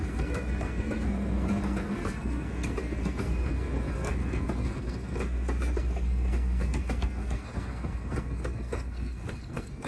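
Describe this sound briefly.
Passenger coaches of a steam excursion train rolling past, steel wheels clicking over the rail joints above a steady rumble.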